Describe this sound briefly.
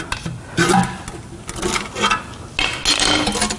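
Pry bar clanking and scraping against an engine oil pan as the pan is levered off the block.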